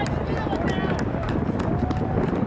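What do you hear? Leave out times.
Outdoor rugby-field ambience: wind rumbling on the microphone, with distant shouting from players and sideline spectators.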